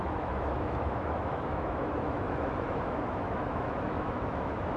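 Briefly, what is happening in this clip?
Steady freeway traffic noise: an even, unbroken rumble of passing cars.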